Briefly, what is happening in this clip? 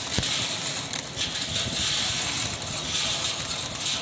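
Sunflower seed shelling machine running: a steady, loud noise of seeds and husks streaming through it and out of its chute.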